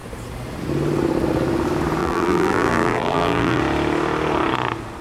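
A car engine revving hard as the car accelerates past, its pitch rising steadily for about four seconds before the sound cuts off suddenly.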